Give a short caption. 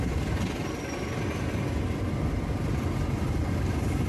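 Argo Semeru passenger train running along the track.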